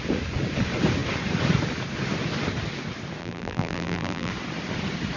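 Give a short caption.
A sled sliding down a snowy hill: a steady rushing hiss of the sled over the snow, with wind buffeting the microphone.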